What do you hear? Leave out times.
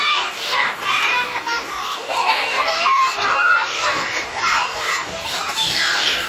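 A crowd of children playing, many high voices shouting and calling over one another without clear words.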